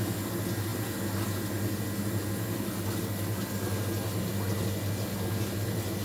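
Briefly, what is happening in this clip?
Steady low machine hum, unchanging throughout.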